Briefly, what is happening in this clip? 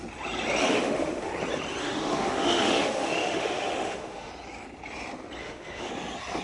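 Electric RC short-course truck driving on a gravel track.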